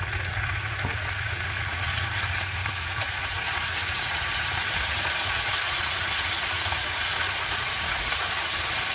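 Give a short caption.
Bacon-wrapped bread rolls sizzling in melted butter in a frying pan, the sizzle growing slowly louder, with a few sharp clicks.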